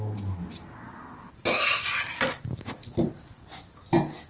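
Metal spoon scraping and clinking against a stainless steel pot while stirring chunks of cooked goat meat and onion: one loud scrape a little under two seconds in, then several shorter scrapes and clinks.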